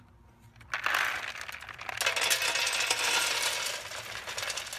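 Lumps of bituminous coal pouring from a plastic bucket into the metal pan of a rivet forge. A continuous rattling clatter of many small pieces starts about half a second in and dies away near the end.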